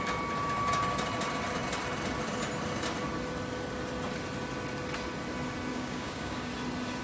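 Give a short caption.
Horizontal automatic hydraulic baler running: a steady machine hum and whine from its motors and hydraulic power pack.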